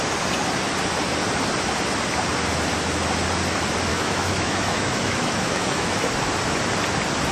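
Steady rushing of flowing stream water, even and unbroken, with a faint low hum joining in about two and a half seconds in.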